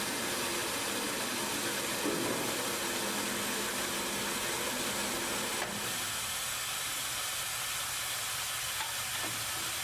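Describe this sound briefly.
Roll-In TF1420 vertical bandsaw running with a steady hiss, broken by a few sharp metal clanks as the cut steel tube pieces are handled.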